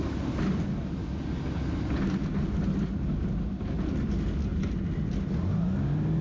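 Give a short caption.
Ikarus C42 microlight's engine and propeller heard inside the open cockpit during a landing and roll-out on a grass runway: a steady loud drone with rushing air, and a few short knocks and rattles from the wheels on the grass.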